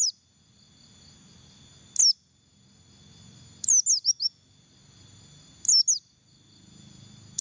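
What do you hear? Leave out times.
White-eye (pleci buxtoni) calling.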